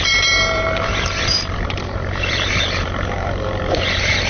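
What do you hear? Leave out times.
Steady low engine hum from the boat, with scattered sharp clicks as a spinning reel is worked to bring in a hooked grouper.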